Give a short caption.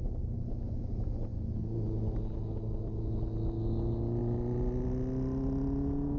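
Honda CBX 750 cafe racer's inline-four engine pulling under load, its pitch rising slowly as the bike accelerates.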